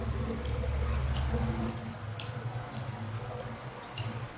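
A child eating fried chicken and rice by hand: scattered small wet mouth clicks and smacks from chewing and licking his fingers. A low hum underneath stops about two seconds in.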